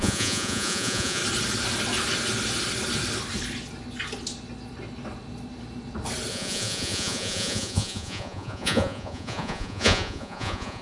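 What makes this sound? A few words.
faucet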